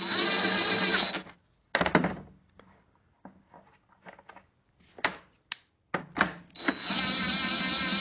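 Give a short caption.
Cordless drill driving the router lift to raise and lower the bit, running in about seven short bursts of whine.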